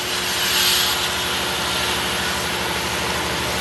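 Diesel locomotive of an approaching Amtrak Piedmont passenger train: a low, pulsing engine drone that grows slowly louder, with a brief hiss about a second in.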